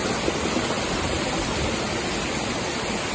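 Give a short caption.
A small waterfall splashing down over rock ledges: a steady, even rush of falling water.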